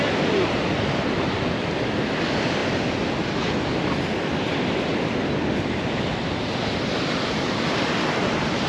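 Surf washing onto a sandy beach, a steady rush of noise, with wind blowing on the microphone.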